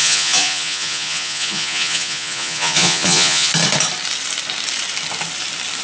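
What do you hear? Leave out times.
Snow peas and ham sizzling in hot oil in a cazuela as they are sautéed and stirred.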